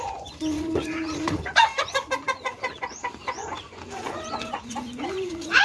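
Chickens clucking, with a quick run of short clucks about two seconds in and one loud rising-and-falling call near the end.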